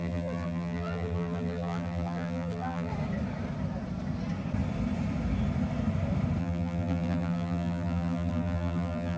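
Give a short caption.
Busy street-market din: a steady low rumble of traffic with background crowd chatter throughout.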